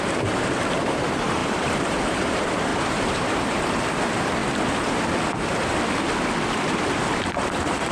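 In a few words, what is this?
river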